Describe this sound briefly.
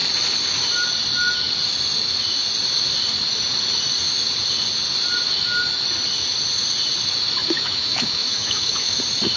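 Night-time insect chorus of crickets, a steady high drone.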